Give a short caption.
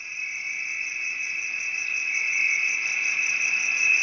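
Insects chirring.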